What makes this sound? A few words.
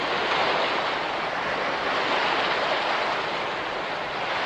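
waves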